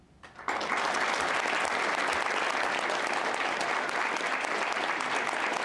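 Audience applauding: a brief lull, then many people start clapping together abruptly less than half a second in and keep up a steady, loud applause.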